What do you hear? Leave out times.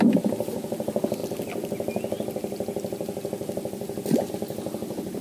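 A small engine running steadily: a low humming drone with a fast, even pulse.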